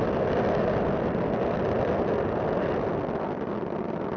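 Space Shuttle Discovery's rocket engines and solid rocket boosters during ascent: a steady, dense rumble of rocket exhaust, easing slightly near the end.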